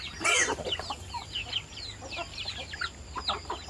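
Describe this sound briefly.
Chickens clucking and calling.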